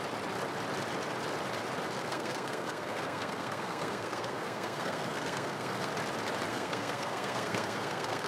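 Steady rain falling, an even, faint hiss with no single drops standing out.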